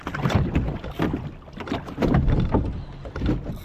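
Wind buffeting the microphone and waves slapping against a small fishing boat's hull at sea, coming in irregular surges.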